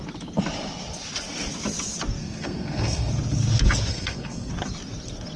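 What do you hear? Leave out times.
Scattered small clicks and knocks of hands working a plastic clip at the headlight housing and radiator support.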